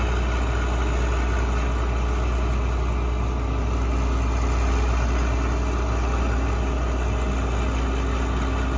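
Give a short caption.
Large John Deere farm diesel idling steadily, a deep even rumble with no revving.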